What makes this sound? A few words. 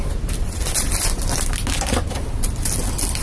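plastic bag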